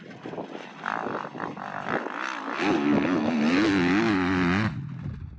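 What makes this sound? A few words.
dirt bike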